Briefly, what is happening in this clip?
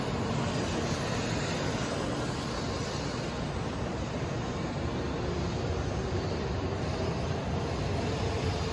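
N700-series Shinkansen train pulling out of the platform and gathering speed as its cars pass: a steady running noise.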